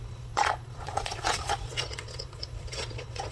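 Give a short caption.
Handbag contents being handled: scattered sharp clicks and taps of small items.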